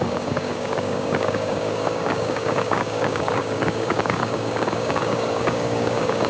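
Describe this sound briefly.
Motorcycle engine running steadily at low road speed, a constant hum with many small clicks and rattles over it.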